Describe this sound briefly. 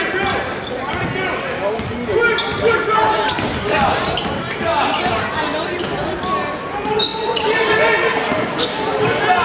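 Basketball being dribbled on a hardwood gym floor during live play, with the shouts and chatter of players and spectators running throughout, echoing in the large gymnasium.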